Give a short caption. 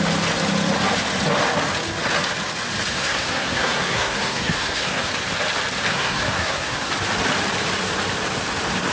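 Tractor-mounted Seppi Miniforst shredder at work, its rotor chewing through branches and pruning debris with a dense, steady noise full of small knocks, over the tractor engine's running hum.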